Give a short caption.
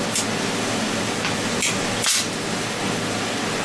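Small-tipped oxy-acetylene torch heating steel.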